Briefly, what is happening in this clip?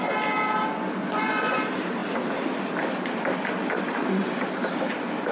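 Whiteboard duster being rubbed back and forth across a whiteboard to erase writing.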